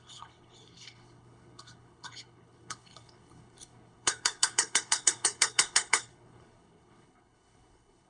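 A metal spoon stirring quickly in a stainless steel saucepan of tomato sauce: a rapid, even run of about fourteen clinks against the side of the pan, about seven a second, lasting under two seconds. A few light taps and clicks come before it.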